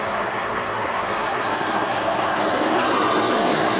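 Steady city street traffic noise, the hum of passing cars, swelling slightly about three seconds in.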